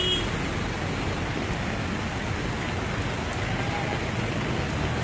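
Road traffic on a rain-soaked road: a small truck and a pickup pass close by, engines running and tyres hissing on wet tarmac, over a steady wash of rain. A brief high tone sounds right at the start.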